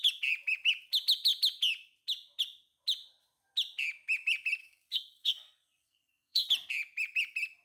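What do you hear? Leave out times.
Bulbul (Thai นกปרอดหัวตาขาว) singing in a cage: repeated bubbling phrases of quick notes, each dropping from a higher note to a lower one.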